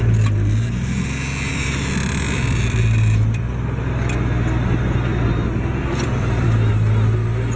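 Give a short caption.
Case IH 1056 XL tractor's six-cylinder diesel running under load while ploughing, its note dipping and recovering several times.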